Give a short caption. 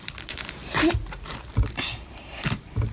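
A large, soft slime being kneaded and pressed by hand in a plastic tub, giving scattered small crackling clicks and squelches.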